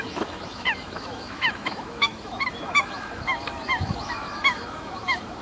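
A flock of birds calling together: short honking notes, each dropping in pitch, repeated several times a second and overlapping from more than one bird.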